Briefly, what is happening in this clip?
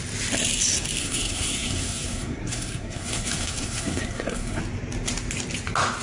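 Plastic bag of resin diamond-painting drills crinkling as the drills are poured from it into a small plastic storage container.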